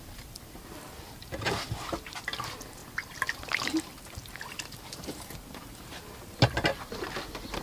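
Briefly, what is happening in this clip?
A spoon basting grilled corn cobs with a green-onion sauce: soft wet drips and dabs.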